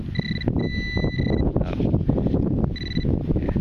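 Garrett Pro-Pointer pinpointer beeping, three beeps of a steady high tone (short, long, short), alerting on metal close by as it is probed around the dug hole. Underneath is a continuous rough scraping and rustling of a gloved hand working through the soil.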